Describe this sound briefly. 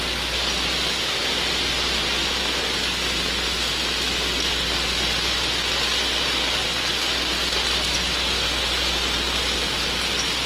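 Steady crackling hiss of a wire-feed welding arc laying a continuous bead from a Weldycar magnetic welding carriage, over a constant low hum.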